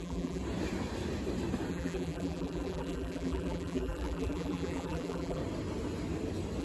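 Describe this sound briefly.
Freight cars rolling past on steel rails: a loud, steady wheel-on-rail noise that is strongest in the low end.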